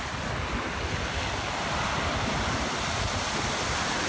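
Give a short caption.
Surf breaking and washing up a pebble beach.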